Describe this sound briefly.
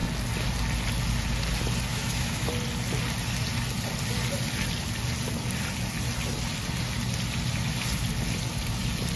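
Vegetables sizzling in a hot wok as they stir-fry: a steady crackling hiss.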